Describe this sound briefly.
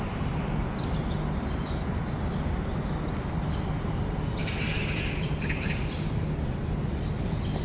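Birds chirping in short, scattered calls.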